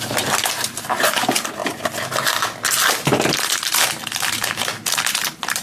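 Cardboard blind box handled and opened, then the foil blind-bag pouch inside crinkling and tearing as it is pulled open by hand: a dense, irregular crackle.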